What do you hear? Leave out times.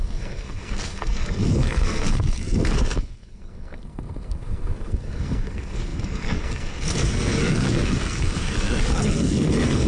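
Heavy wind buffeting on the microphone, with rumbling and rattling from a hardtail mountain bike rolling over a dirt trail.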